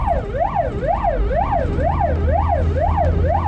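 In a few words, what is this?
siren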